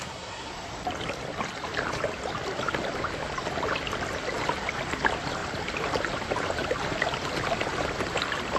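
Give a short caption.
Stream water babbling and splashing over stones.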